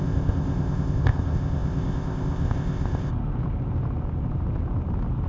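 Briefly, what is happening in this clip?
Road noise inside a moving car.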